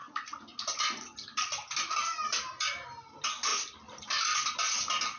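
A hand swishing water around in a stainless steel bowl: irregular splashing with knocks against the metal, loudest for a stretch a little past the middle.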